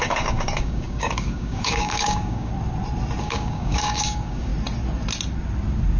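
Jigsaw puzzle pieces rattling inside a stainless steel mug as it is moved about and tipped out onto a table, in several short spells of clatter, a few followed by a faint metallic ring from the mug.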